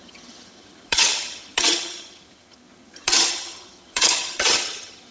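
10 m air rifles firing on the range: five sharp shots in quick, uneven succession, each followed by a short echoing decay in the hall.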